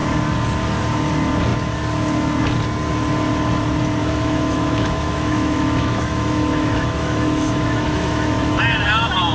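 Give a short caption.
Rinker Fiesta Vee cabin cruiser's engine running steadily underway, a loud, even drone with a few fixed tones over a rush of wind and water noise.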